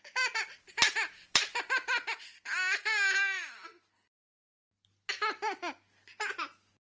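Bursts of high-pitched human laughter, stopping and starting with short silent gaps. One longer drawn-out laughing note comes about a third of the way in.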